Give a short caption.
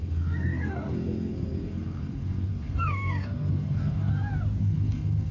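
Nursing kittens mewing faintly.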